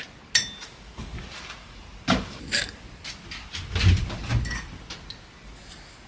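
Sharp clinks and knocks of a ceramic mug and containers being handled on a table, then something poured from a container into the mug for about a second, a little past the middle.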